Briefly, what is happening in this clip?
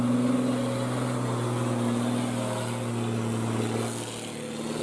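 Heavy diesel truck engines working hard under load while climbing, holding a steady, high engine note.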